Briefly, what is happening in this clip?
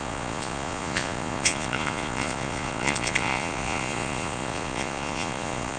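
A few sharp clicks and knocks.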